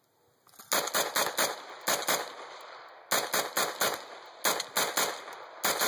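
AR-15 with a Spikes Tactical gas-piston upper firing 5.56/.223 rounds in rapid strings of shots, about five quick volleys of several shots each, starting about a second in. This is test-firing of the newly built upper.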